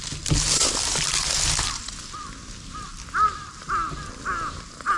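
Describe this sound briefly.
A cat purring as it is stroked.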